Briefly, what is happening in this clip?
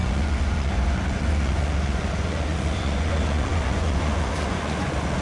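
Steady low rumble of city street traffic, with passers-by talking faintly.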